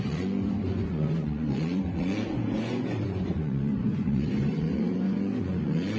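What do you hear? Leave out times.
Toyota 4K four-cylinder engine of an owner-type jeep running and being revved, its pitch rising and falling over and over.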